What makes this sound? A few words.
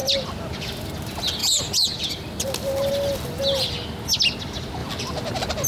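birds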